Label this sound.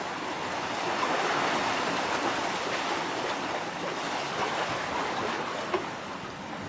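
waves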